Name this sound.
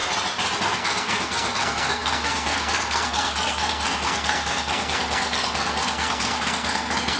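motorcycle engine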